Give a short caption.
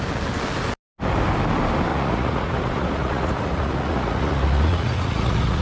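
Steady rain falling, an even hiss.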